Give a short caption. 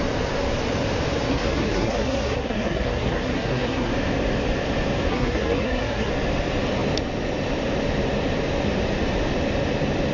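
Steady cockpit noise of a B-52 bomber in flight: engine drone and airflow rushing past the canopy while it holds position behind a refuelling tanker.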